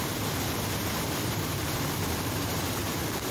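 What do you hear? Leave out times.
Waterfall plunging into a rock pool.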